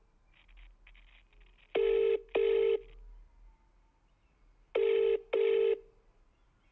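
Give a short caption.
Telephone ringing tone in the British double-ring pattern: one ring.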